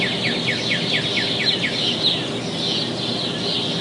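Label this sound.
refrigeration unit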